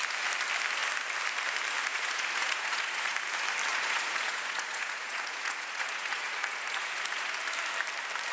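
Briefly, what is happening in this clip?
Audience applauding, bursting in suddenly and continuing as steady, dense clapping.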